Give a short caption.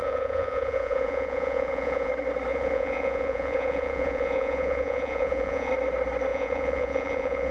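CNC milling machine spindle running with a steady whine as a small end mill cuts spiral flutes into a tap blank turned on a rotary fourth axis.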